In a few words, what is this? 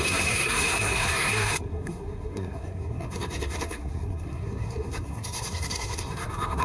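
running water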